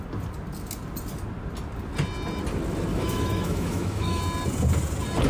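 Bombardier Flexity tram's door-closing warning beeping in three short bursts over a steady low rumble from the standing tram. The doors then shut with a loud thump near the end.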